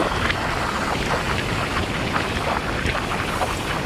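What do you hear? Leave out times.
Wind buffeting the microphone on a moving motorcycle, over steady engine and road noise.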